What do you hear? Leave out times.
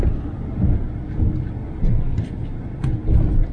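Ram Promaster van driving slowly, heard from inside the cabin: a steady low rumble of engine and tyres on the road.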